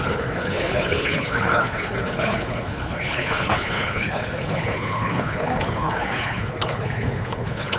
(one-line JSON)
{"title": "297 Queen St, Auckland 1010, New Zealand", "date": "2010-09-28 13:11:00", "description": "A common typical Auckland arcade in New Zealand bustling with the life of children on holiday.", "latitude": "-36.85", "longitude": "174.76", "timezone": "Etc/GMT+12"}